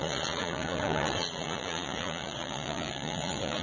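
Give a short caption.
An engine running steadily at an even level for the whole stretch, with no change in speed.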